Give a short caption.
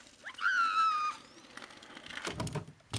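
Kick scooters rolling on asphalt and hitting a small double jump ramp, with several sharp knocks from the wheels and deck striking the ramp and landing.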